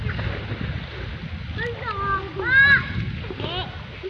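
Shallow river water running over stones, with a person's voice calling out a few times in short rising-and-falling calls, the loudest about three seconds in.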